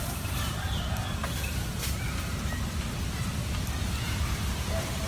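A few short, faint clucking calls from a chicken over a low steady rumble of outdoor air.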